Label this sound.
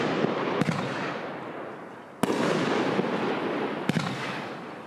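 fireworks cake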